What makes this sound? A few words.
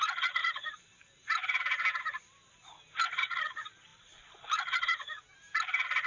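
turkey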